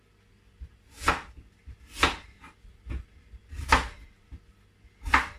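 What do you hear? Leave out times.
Kitchen knife chopping peeled yam on a wooden chopping board.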